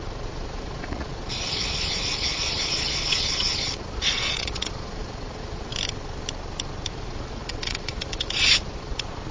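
Fly reel's click-and-pawl ratchet buzzing as fly line is wound in, in spurts: a run of about two seconds, then shorter runs and a string of single clicks, faint and high-pitched.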